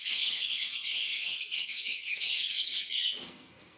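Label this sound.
parrot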